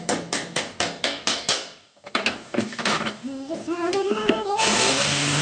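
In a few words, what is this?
drill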